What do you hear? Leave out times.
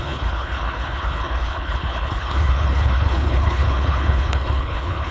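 Freight train's diesel locomotives rolling slowly past with a steady low engine rumble and wheels on the rails.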